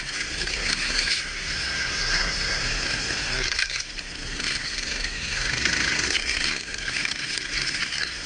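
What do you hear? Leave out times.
Go-kart engine heard from on board, its pitch rising and falling with the throttle through the corners, under a loud steady hiss of wind and water spray off the wet track.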